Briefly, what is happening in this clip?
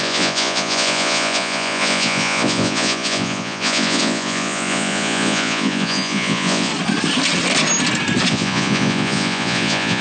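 Natural-gas automated side-loader garbage truck running as its hydraulic arm grips, lifts and tips a wheeled trash cart into the hopper, the hydraulic whine rising and falling with each arm movement. Sharp clanks and bangs come again and again as the cart and arm knock against the truck.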